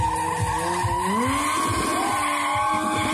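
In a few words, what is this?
motorcycle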